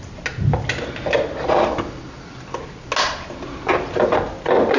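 Plastic blender jug being worked onto its motor base: a series of short plastic clicks and knocks, the loudest about three seconds in, as the jug is turned and pressed to click it into place.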